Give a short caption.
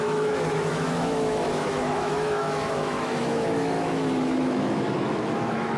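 Winged dirt-track sprint cars racing, their V8 engines loud, with the engine notes rising and falling as the cars pass and work through the turns.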